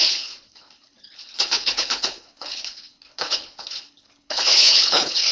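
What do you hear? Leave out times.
Homemade tank-tread robot's electric drive motors and #25 roller-chain drive running in a string of short start-stop bursts with a rapid mechanical clatter.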